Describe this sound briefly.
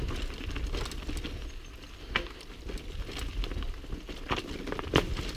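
Mountain bike rolling fast down a rocky, leaf-covered dirt trail: tyres crunching over loose stones and the bike rattling, with many short knocks. A low rumble swells and fades several times along the way.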